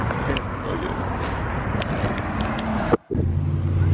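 Steady outdoor road-traffic noise with a few faint clicks. About three seconds in it drops out briefly, then a low steady hum follows.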